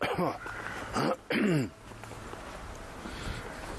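A man clearing his throat and coughing: three short harsh bursts in the first two seconds, each dropping in pitch. After that only a faint steady street background.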